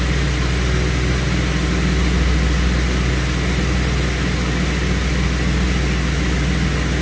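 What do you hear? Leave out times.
Steady low mechanical hum with a hiss over it, unchanging throughout.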